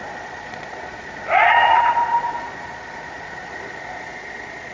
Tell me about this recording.
Coyotes howling at night in Yotatiro/zoom h4n from a far distance/processed a bit with Adobe Soundbooth